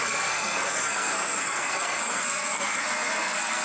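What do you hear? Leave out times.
Propane torch boosted with compressed air, its flame burning with a steady, even rushing noise as it heats steel for bronze brazing.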